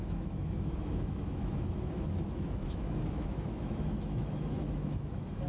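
Airbus A320 cabin noise during the landing rollout: a loud, steady low rumble from the engines and the wheels running along the runway as the jet slows down.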